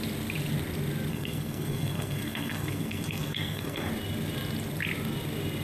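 Thin stream of tap water running into a sink, with scattered small drips and splashes as a wet budgerigar moves under it; one splash stands out a little past the middle.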